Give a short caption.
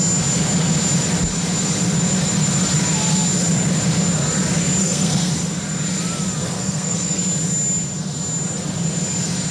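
Marine One, a Sikorsky VH-3D Sea King helicopter, running on the ground with its turbine engines going: a steady high whine over a constant low drone.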